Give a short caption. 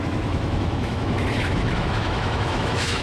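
Diesel engine of a concrete mixer running steadily.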